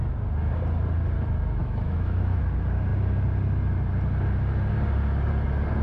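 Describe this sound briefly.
ATV engine running as it is ridden, its pitch rising and falling with the throttle.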